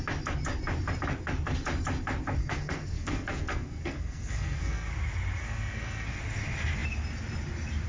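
Cleaver chopping barbacoa on a cutting board in quick steady chops, about five a second, for some five seconds. Then the steady hiss of meat sizzling on a flat-top griddle, over a low rumble.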